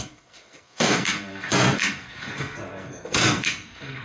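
.22 LR rimfire rifle shots on a firing line. Three loud sharp cracks come about a second in, near the middle and near the end, each followed by a softer report, with fainter shots between them.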